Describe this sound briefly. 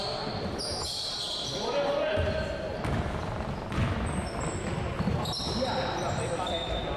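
Pickup basketball game in a gymnasium: the ball bouncing on the hardwood floor with many short knocks, and players calling out to each other, all echoing in the large hall.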